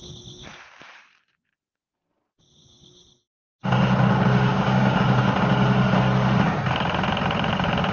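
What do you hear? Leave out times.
Diesel engine running steadily, driving a miniature rice-pounding machine.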